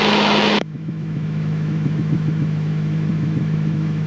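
Extra 300L's engine running steadily at reduced power in the cockpit as the plane slows toward a stall, a low even hum. For the first moment a loud rush of air noise covers it, then cuts off suddenly under a second in.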